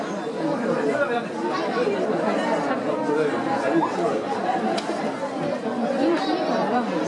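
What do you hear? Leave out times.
Spectators' overlapping chatter: several voices talking at once at a steady level, none of them clear enough to follow.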